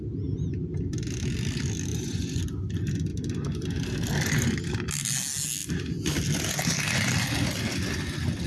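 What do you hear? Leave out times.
Small die-cast toy school bus being pushed over wooden boards.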